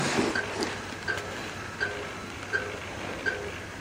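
VHF telemetry receiver sounding a wildlife radio collar's signal: short, faint beeps at a steady pace, about one every three-quarters of a second.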